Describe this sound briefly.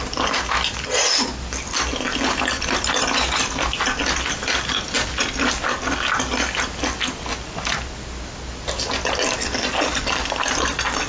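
Close-miked chewing of spicy jjajangmyeon with squid and vegetables.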